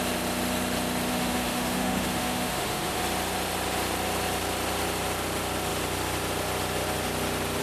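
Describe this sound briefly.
Gasoline engine of a portable band sawmill running steadily under load as the band blade cuts along a pine cant, an even engine hum with a wide hiss over it.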